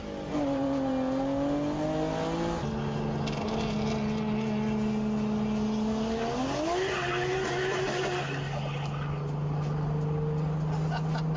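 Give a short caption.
Hyundai Genesis Coupe's 3.8 V6 with aftermarket headers pulling hard through the gears. The engine note climbs.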